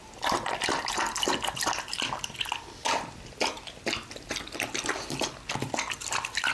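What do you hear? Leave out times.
A dog eating chicken soup from a ceramic bowl, lapping broth and chewing chicken pieces: wet slurps, smacks and clicks in irregular bursts, with a few sharper clicks standing out.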